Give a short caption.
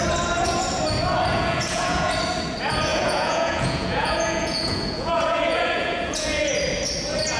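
Basketball being dribbled on a hardwood court in a large, echoing hall, with sneakers squeaking and players and spectators calling out.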